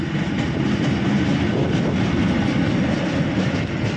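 Diesel shunting locomotive passing close by with its engine running, a heavy low rumble that swells as it comes alongside and eases near the end.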